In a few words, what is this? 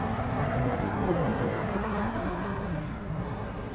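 vehicle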